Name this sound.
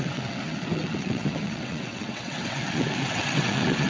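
car horn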